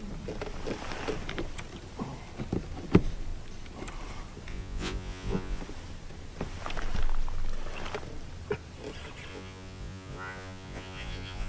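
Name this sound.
trolling motor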